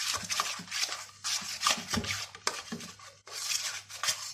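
A spoon stirring and scraping flour dough around a stainless steel bowl, in repeated strokes about three a second, as water is worked into the dough.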